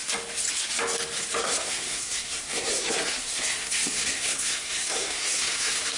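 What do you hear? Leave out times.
Metal hand tools clicking, tapping and scraping against a 5 hp Briggs & Stratton engine as its carburetor is unbolted: a busy run of small metallic clicks and scrapes.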